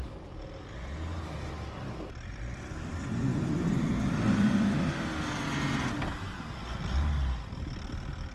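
GMC Sierra AT4 pickup's engine revving under load as it pulls a stuck vehicle on a recovery strap, with the tyres churning in snow. The engine swells about three seconds in and eases off about six seconds in.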